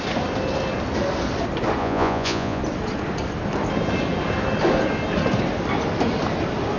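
Steady background hubbub of a busy indoor hall, with faint distant voices and a few soft knocks and footsteps.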